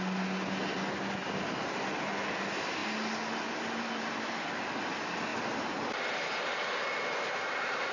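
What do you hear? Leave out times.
Jet noise from a Boeing 777-300ER's GE90-115B engines.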